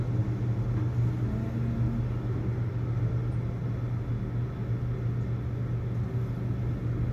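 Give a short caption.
Passenger elevator car descending: a steady low hum and rumble from the car's travel inside the cabin.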